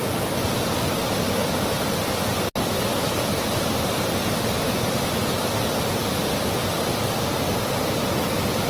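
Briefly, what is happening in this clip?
River water cascading over rock ledges in white-water rapids and small falls.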